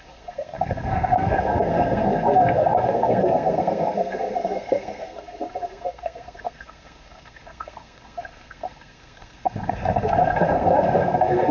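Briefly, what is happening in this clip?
Scuba regulator breathing heard underwater.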